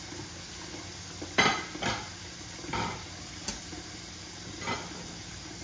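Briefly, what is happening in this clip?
Scattered clinks and knocks of a pot and kitchen utensils being handled.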